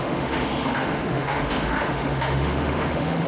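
A whiteboard being wiped with a duster: a series of short, irregular rubbing strokes, roughly two a second, over a steady low hum.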